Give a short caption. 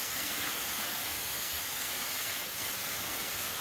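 Steady hiss of rushing and spraying water from water-park slide runouts and misting nozzles, an even wash of noise with no distinct events.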